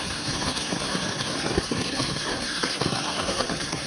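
A boxful of small battery-powered self-righting toy cars running at once: a steady whir of their tiny motors with many small ticks and knocks as they bump into each other and the cardboard box.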